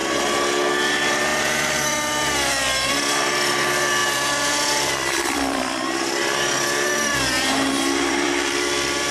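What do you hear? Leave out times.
Aeolus 50 nitro RC helicopter in flight: its glow engine and rotor whine rise and fall in pitch again and again as it is thrown through aerobatic manoeuvres.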